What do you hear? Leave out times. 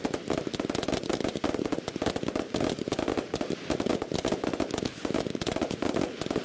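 Daytime fireworks barrage.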